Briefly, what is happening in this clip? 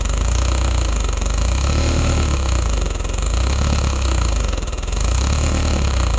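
Mahindra 575 DI tractor's diesel engine running hard under load while towing a stuck tractor.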